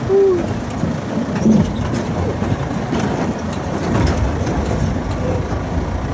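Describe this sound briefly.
Open safari vehicle driving. The engine runs and the body rattles.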